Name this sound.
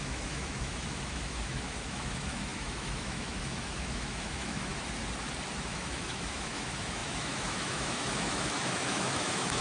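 rain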